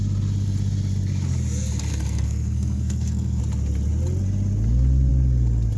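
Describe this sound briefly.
Engine of an off-road vehicle, heard from inside the cab, running steadily at low revs as it creeps over a muddy trail.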